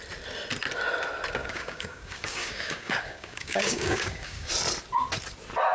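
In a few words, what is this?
dog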